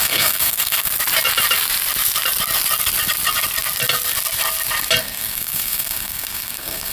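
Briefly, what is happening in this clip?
Eggs sizzling in a hot cast-iron skillet, with a metal spatula scraping and clicking against the pan as the eggs are broken up and stirred.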